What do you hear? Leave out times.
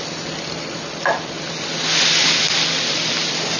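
Small battery-powered toy ladybug buzzing with a steady high-pitched whine as it crawls over floor tiles.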